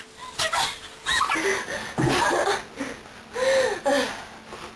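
Young women laughing and squealing in short, irregular bursts, with breathy gasps between them.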